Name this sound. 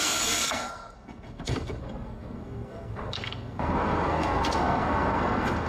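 power tool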